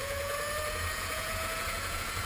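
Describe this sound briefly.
Go-kart driving, heard from on board. Its motor note rises and falls slowly with speed through the corners, over a steady low rumble.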